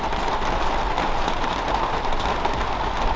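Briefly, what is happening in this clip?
Steady light rain falling on the garden, heard as an even hiss with many small drop ticks.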